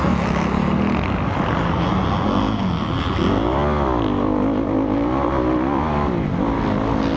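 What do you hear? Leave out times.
Honda motocross bike's engine revving up and down over and over as it is ridden hard around a dirt track, heard close up from a helmet camera.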